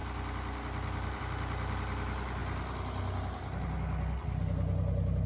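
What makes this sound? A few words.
marine diesel engine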